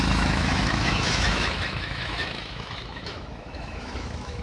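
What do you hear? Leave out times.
Road traffic passing on a wide road: a steady low rumble with vehicles swelling by and fading away.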